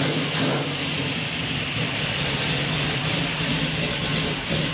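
1967 Chevrolet Camaro's carbureted engine idling steadily and smoothly, freshly started with the key on newly run wiring.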